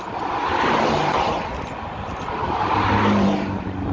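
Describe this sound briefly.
Porsche sports cars accelerating hard one after another, engines revving up in rising notes that drop back at each gear change.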